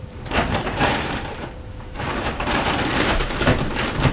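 Rustling and shuffling handling noise in two stretches: a short one about half a second in, and a longer one from about two seconds in.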